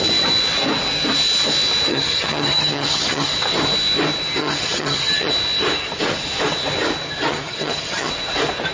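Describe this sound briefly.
Steam locomotive whistle on C17 967.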